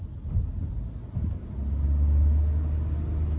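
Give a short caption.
Cabin sound of a Hyundai HB20 with the 1.6 four-cylinder engine and four-speed automatic, driving on city streets: a steady engine and road rumble.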